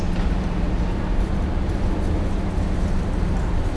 Crossland Rd, Reading, UK - Abbey Amphitheatre
10 minute meditation sitting at the bottom of the small amphitheatre behind Reading Library (spaced pair of Sennheiser 8020s with SD MixPre6)
8 November 2017, ~13:00